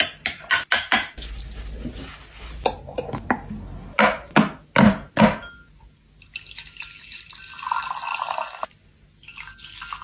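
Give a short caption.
Tea being made with glassware.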